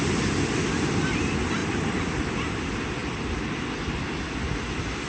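Ocean surf breaking and washing up the beach: a steady rush of noise, heaviest in the low end.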